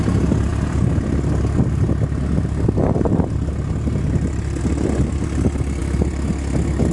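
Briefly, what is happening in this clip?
1959 Triumph TR3A's four-cylinder engine idling steadily.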